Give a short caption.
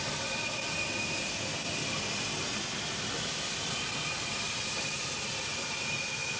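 Garratt steam locomotive No. 395 and its train running along a station platform: a steady rushing noise with a thin high squeal held through most of it.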